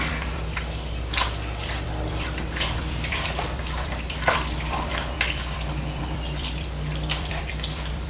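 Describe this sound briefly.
Spatula stirring a thick, wet squash casserole mixture in a pot: irregular soft wet smacks and clicks. A steady low hum runs underneath.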